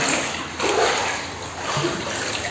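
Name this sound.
floodwater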